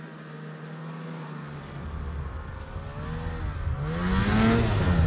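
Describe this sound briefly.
Ski-Doo snowmobile approaching along the trail, its engine growing steadily louder as it nears.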